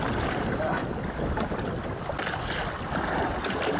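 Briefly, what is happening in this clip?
Wind buffeting the microphone over water washing against the side of a small outrigger boat, with a few sharp knocks.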